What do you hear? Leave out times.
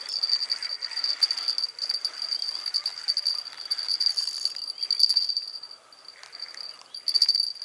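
Spinning reel rattling and clicking in fast runs as a hooked carp is played on a hard-bent rod. A steady high-pitched whine runs underneath.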